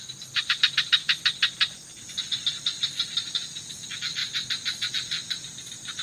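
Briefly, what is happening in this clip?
Night-time insect chorus.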